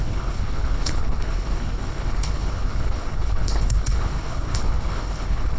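A handful of separate, sharp clicks from a computer mouse and keyboard being worked, over a faint low background hum.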